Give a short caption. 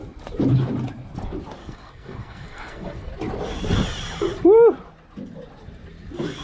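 Knocks and rustles of a fish being handled and unhooked on a boat deck, with bursts of hiss.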